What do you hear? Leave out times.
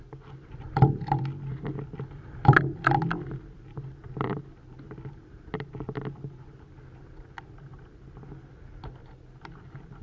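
Irregular knocks and clicks from a camera rig swinging beneath a high-altitude balloon, over a steady low hum.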